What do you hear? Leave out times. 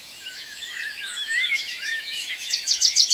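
Chorus of several songbirds chirping and trilling over a soft outdoor hiss.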